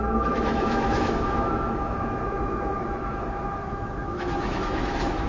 The 'Ear of Dionysius', an ancient artifical cave in Siracusa, Sicily: doves, ambience, siren sounds from the town.
TASCAM DR-2d, internal mics